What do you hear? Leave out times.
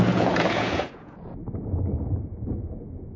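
Indoor ice rink ambience: a low, steady rumble with a few faint knocks, typical of sticks and pucks on the ice.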